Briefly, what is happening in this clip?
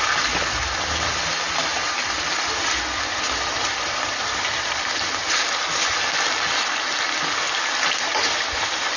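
Potato strips frying in a pan of hot oil: a steady sizzle with scattered crackles and pops. A slotted spatula stirs them now and then.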